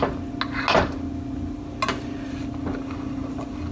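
Metal server clicking and scraping against a ceramic baking dish as it cuts into a casserole: a few sharp clicks in the first second, the loudest just before a second in, and another about two seconds in. A steady low hum sits underneath.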